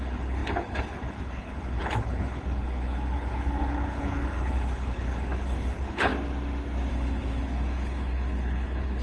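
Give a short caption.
CAT tracked excavator's diesel engine running steadily as it digs soil.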